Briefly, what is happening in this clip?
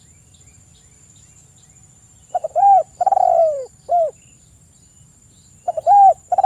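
Spotted dove cooing.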